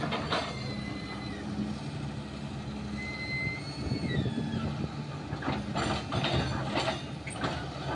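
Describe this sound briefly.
Caterpillar 320C hydraulic excavator's diesel engine running under load, its pitch shifting as the hydraulics work, while the bucket smashes a concrete block wall. Repeated crashes and scraping of breaking concrete and rubble.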